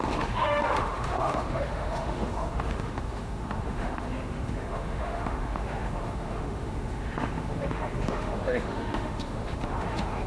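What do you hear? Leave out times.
Tennis ball knocks: single sharp hits of a ball on racket strings and on a hard court, scattered through.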